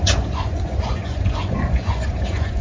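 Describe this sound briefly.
A litter of piglets grunting, snuffling and giving short squeaks, with their hooves clicking on the slatted floor, over a steady low rumble that is the loudest sound throughout.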